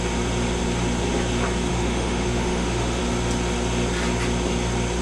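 Steady mains hum with a faint hiss from the powered-up tube television chassis and its test equipment.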